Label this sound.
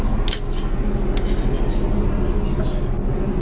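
rooster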